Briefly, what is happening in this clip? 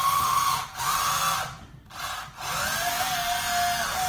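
The electric track-drive motors and gearboxes of a 1/14-scale metal RC tracked skid steer loader whine as it drives and turns. The whine comes in several stop-start runs, its pitch rising and falling as each run starts and stops.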